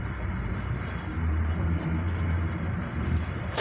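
A locomotive-hauled InterCity train on the move, heard from inside a coach: a steady low rumble with a low hum that swells in the middle. A single sharp knock comes near the end.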